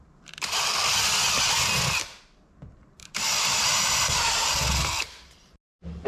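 Power drill with a 3/16-inch bit boring holes through half-inch PVC board, in two runs of about two seconds each, separated by a short pause.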